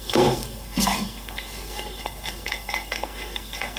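Tasmanian myrtle wooden box knocked against the workbench and handled: one sharp wooden knock about a third of a second in and a lighter one a second in, then faint small clicks and rustles as it is turned over in the hands.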